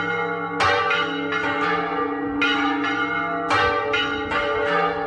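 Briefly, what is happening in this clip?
Several church bells swung full circle on counterweighted headstocks in a Spanish-style volteo, each turn striking the bell.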